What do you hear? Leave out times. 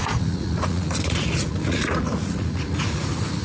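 Pages of a paper wall calendar being turned and handled.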